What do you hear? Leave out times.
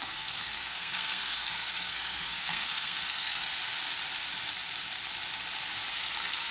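A few sharp taps over a quieter start.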